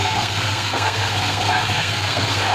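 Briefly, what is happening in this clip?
Spice paste sizzling steadily as it fries in hot mustard oil in a nonstick pan, stirred with a spatula while it is cooked down until the oil separates. A steady low hum runs underneath.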